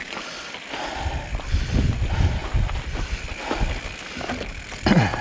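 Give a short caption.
Mountain bike moving over a rocky dirt trail: tyres crunching on loose stones and the bike rattling, with a low rumble and a few sharp knocks.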